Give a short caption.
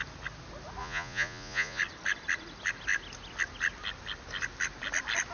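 Mallard ducklings peeping.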